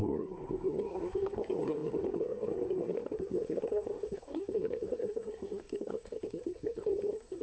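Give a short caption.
Muffled underwater noise from a camera below the surface.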